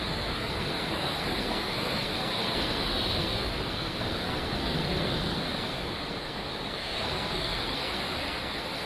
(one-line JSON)
{"title": "龜灣鼻, Lüdao Township - sound of the waves", "date": "2014-10-31 10:12:00", "description": "On the coast, sound of the waves", "latitude": "22.64", "longitude": "121.49", "altitude": "11", "timezone": "Asia/Taipei"}